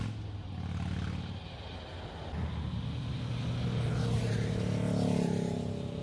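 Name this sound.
motorcycle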